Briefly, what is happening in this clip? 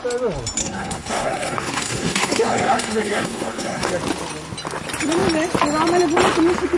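Indistinct chatter from several people, with footsteps scuffing on a stony trail and sharp clicks now and then.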